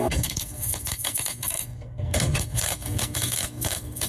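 MIG welder arc crackling and sputtering in uneven bursts as the repair piece on the car's lower radiator support is tacked, with a brief pause about two seconds in.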